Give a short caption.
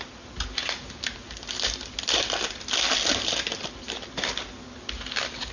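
Foil wrappers of trading-card packs being torn open and crinkled by hand.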